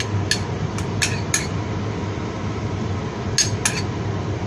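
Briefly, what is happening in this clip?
Metal spoon clinking and scraping against a small ceramic bowl as gravy is spooned out: about ten light clinks at uneven intervals.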